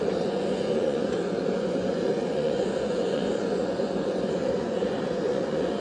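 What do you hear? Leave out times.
Forge running with a steady, even rushing noise from its fire and air, with no change throughout, while a knife blade is heated in it for annealing.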